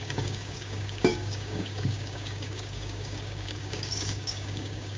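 Chicken pieces and vegetables frying in a pan with a faint, steady sizzle. There is a sharp click about a second in, and a few clicks near four seconds as kitchen tongs move the pieces against the pan.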